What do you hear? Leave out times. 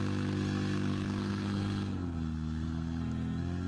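Portable fire pump's engine running hard.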